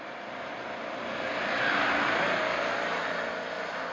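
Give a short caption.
A golf cart driving past on wet pavement.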